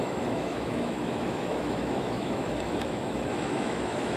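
Container cars of a CSX double-stack intermodal train rolling across a steel girder bridge: a steady rumble of wheels on rail.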